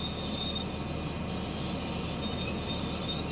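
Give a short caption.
Heavy diesel earthmoving machinery running steadily, with a high metallic squeal, like crawler tracks, that comes and goes over the engine rumble.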